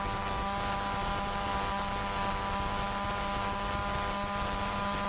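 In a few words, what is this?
brush cutter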